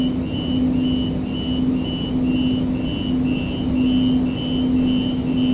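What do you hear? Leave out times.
Inside a Siemens S200 light rail car with Siemens IGBT-VVVF motors.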